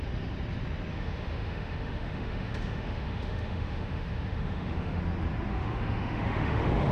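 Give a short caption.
Road traffic noise: a steady low rumble.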